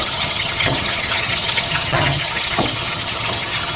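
Tomatoes sizzling as they fry in hot oil with cumin and garlic, a steady hiss, with a spoon stirring and clacking against the pan. The sharpest clack comes about two seconds in.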